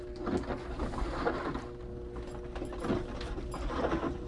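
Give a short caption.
Wooden fur drum turning on its motor, tumbling pine marten pelts in sawdust: a steady motor hum with a low rumble and irregular rustling clatter.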